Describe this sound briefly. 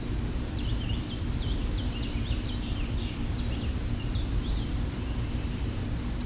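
Outdoor ambience: small birds chirping.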